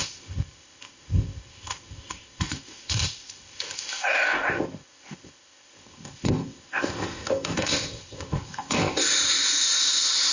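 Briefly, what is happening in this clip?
Lego Technic plastic pieces clicking, snapping and knocking together as they are fitted by hand.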